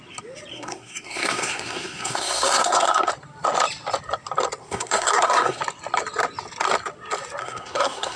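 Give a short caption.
Plastic toy vehicles being handled and set down on a concrete floor: irregular bursts of clattering, knocks, scraping and ratchet-like clicking of hard plastic parts and wheels.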